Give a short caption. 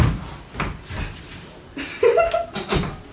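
A few scattered knocks and clicks from clothes and hangers being handled on a metal drying rack.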